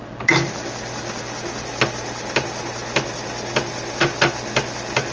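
MPI Model 92 5.25-inch floppy drive booting DOS: a sharp click about half a second in, then a low steady hum as it runs, with about ten short, irregularly spaced ticks from the head stepper as the heads seek across the disk.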